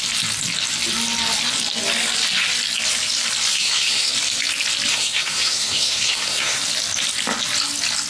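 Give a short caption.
Rohu fish steaks sizzling in hot oil, a steady hiss with frequent sharp crackles and pops, while a metal turner moves and flips the pieces in the pan. The fish is being fried lightly before it goes into a curry.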